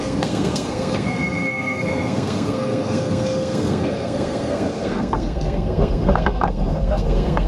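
Santa Teresa vintage electric tram running on its rails: a steady rolling rattle and rumble, with a thin high wheel squeal for about a second near the start. The low rumble grows heavier in the last few seconds.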